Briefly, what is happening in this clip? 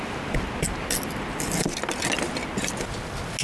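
Split wooden kindling sticks clattering and knocking together as they are handled and gathered up: about a dozen sharp, separate wooden knocks, with faint rustling of wood shavings between them.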